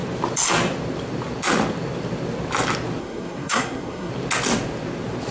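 A wine taster sucking air through a mouthful of wine in short slurping draws, about once a second, to aerate it on the palate.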